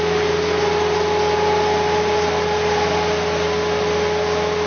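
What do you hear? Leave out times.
Diesel power unit of a Sierra PN2700 mobile baler running steadily with its hydraulic system under way.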